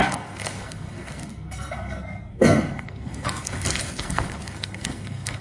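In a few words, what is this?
shopping bags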